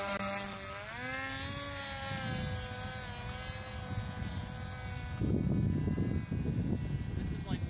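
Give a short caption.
Electric motor and propeller of a 50-inch RC delta wing, a pitched whine that rises and falls as the throttle is worked in flight.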